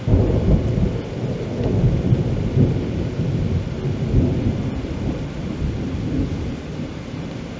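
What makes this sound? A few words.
thunder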